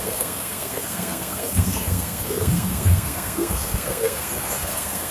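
A pen writing on paper, with soft low bumps from the hand and paper over a steady hiss.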